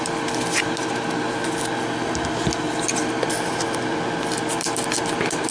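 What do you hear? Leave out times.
Scissors cutting open a foil trading-card booster pack.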